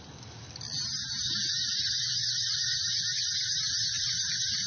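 Fishing reel's drag buzzing as the kite pulls line off the spool: a loud, steady, high-pitched whir that starts abruptly about a second in and stops just before the end.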